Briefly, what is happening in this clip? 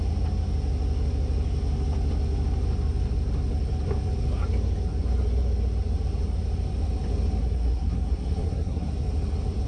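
The 1972 Winnebago Brave motorhome's engine running steadily, heard from inside the cab as a constant low rumble.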